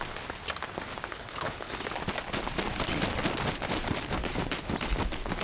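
Quick, irregular thumping and rustling in grass: a downed wild turkey gobbler flopping and beating its wings on the ground, mixed with hurried footsteps.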